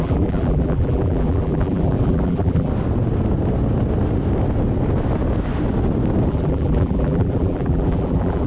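Steady wind and road noise from a car driving at highway speed, a heavy low rumble with wind rushing over the microphone.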